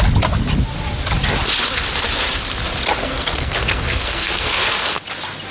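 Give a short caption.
A long blade hacking into the thick stalks of elephant-ear plants (Typhonodorum lindleyanum), with several sharp chops.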